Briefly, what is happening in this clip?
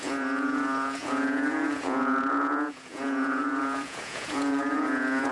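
Kodok kintel narrow-mouthed frogs (Kaloula) calling with inflated throat sacs.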